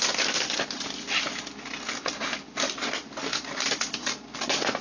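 Scissors snipping the edges of a paper envelope, with the paper rustling and crinkling as it is handled: a run of irregular short clicks and crackles.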